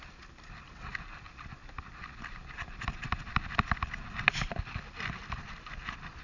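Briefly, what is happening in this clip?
Daiwa Ryoga baitcasting reel cranked by hand in a jigging rhythm, with quick, uneven clicks and knocks from the handle and gear as the rod is worked.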